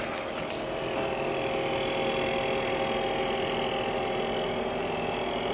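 Secop (formerly Danfoss) compressor of a 40-litre 12-volt fridge/freezer running on max just after starting up: a very quiet, steady hum with a thin high whine above it.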